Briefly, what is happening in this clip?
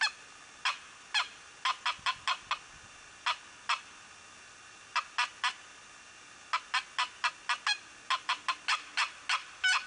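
Turkey box call worked by hand, sounding runs of short, sharp turkey yelps with brief pauses between runs.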